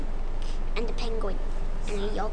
Sports Hall talking lunch with 1/2H
UK, 8 March 2011